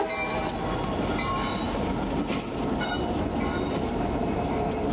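A horn blast cuts off just after the start. Then a pair of Buffalo & Pittsburgh EMD SD60 diesel locomotives rumble past close by, their wheels clicking a few times over the rail joints.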